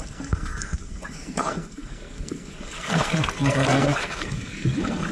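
Water sloshing and gurgling, with several sharp knocks and a louder, low-pitched stretch from about three to four and a half seconds in.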